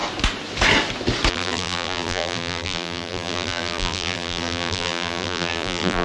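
Irregular footsteps and knocks on the wooden floor and stairs of an old house, a couple of sharp strikes a second.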